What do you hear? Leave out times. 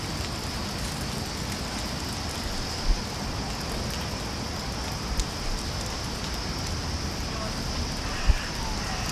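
Outdoor suburban ambience after rain: a steady low rumble of distant traffic under a constant high hiss.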